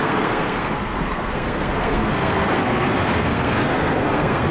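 Lake waves washing onto a sandy beach in a steady rush, with a little wind on the microphone.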